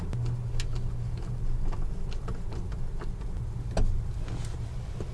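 A steady low machinery hum runs underneath, with scattered light clicks and taps from wire terminals being handled and fitted onto a terminal bar; the sharpest clicks come about a second in and about four seconds in.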